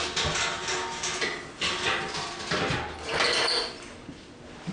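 A hydraulic floor jack is let down and pulled out from under the screw-drive ATV's front corner, with metal scraping and clanking as the chassis settles and the jack is dragged away. The loudest scrape comes about three and a half seconds in.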